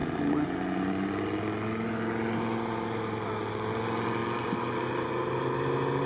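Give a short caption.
Lada Niva's engine running hard and steady under load as the off-road Niva pushes through deep, sticky bog mud.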